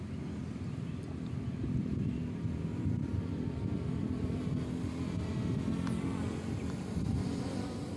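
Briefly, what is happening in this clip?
Wind buffeting the microphone in uneven gusts: a low rumbling noise that swells and fades.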